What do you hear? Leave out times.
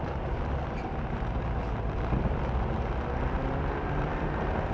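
Off-road vehicle's engine running hard on a dirt trail, its pitch rising and falling with the throttle, over a steady rumble of the drive with scattered knocks and rattles, heard from on board.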